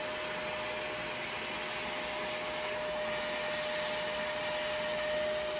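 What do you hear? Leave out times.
Shark upright vacuum cleaner running steadily as it is pushed over a tile floor, its motor giving a constant whine over the rush of air.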